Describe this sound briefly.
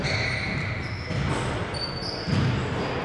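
Basketball game play in a gym.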